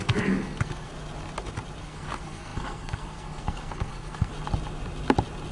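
Scattered light clicks and taps from a laptop's keys and trackpad, irregular and a few to the second, over a steady low hum of room noise.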